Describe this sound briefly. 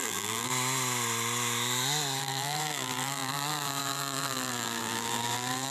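Small two-stroke chainsaw at full throttle, cutting into the base of a large albasia trunk.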